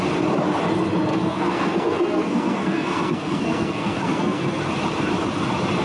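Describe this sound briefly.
State Railway of Thailand train running along the track: a steady rumble and rattle of the carriage and its wheels on the rails, with a few sharp clicks now and then.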